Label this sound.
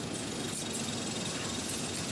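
spray can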